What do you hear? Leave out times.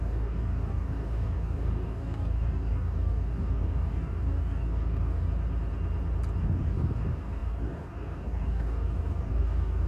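Fishing boat's engine running steadily underway, a loud, even drone.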